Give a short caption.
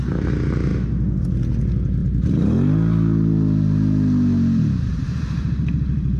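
ATV engine revving hard with its wheels spinning in deep mud, trying to climb out of a rut.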